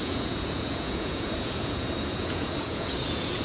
Cicadas and other birds at Parque da Cantareira